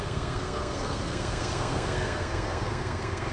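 Steady motorbike and road traffic running through a busy outdoor market, a continuous low engine rumble with faint crowd noise behind it.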